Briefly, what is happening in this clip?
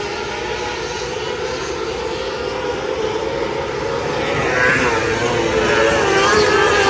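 A pack of 600cc micro sprint cars racing on a dirt oval, their high-revving motorcycle engines running together.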